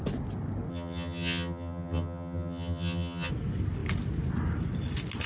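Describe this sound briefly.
Kitchen knife cutting peeled white onions on a wooden cutting board.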